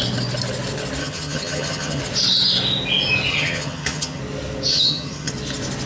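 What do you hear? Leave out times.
Wire whisk beating eggs and flour into batter in a ceramic bowl: scraping and stirring.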